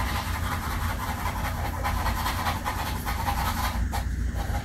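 Pencil sketching on paper, faint, in many short repeated strokes, with a steady low hum underneath.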